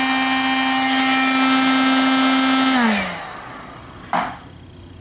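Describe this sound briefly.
Electric orbital sander sanding a filled patch in a wooden board.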